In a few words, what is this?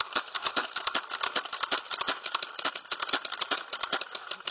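paintball marker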